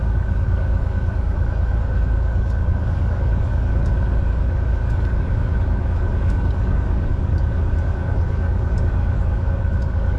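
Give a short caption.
Semi-truck's diesel engine and drivetrain running steadily: a heavy low rumble with a steady hum above it, unchanging throughout.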